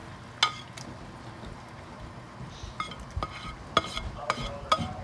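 Cooked shrimp being moved with metal tongs into a stainless steel sauté pan of hot butter sauce: a soft sizzle underneath, one sharp clink about half a second in, then a quick run of ringing clinks of the tongs against the pan and plate in the second half.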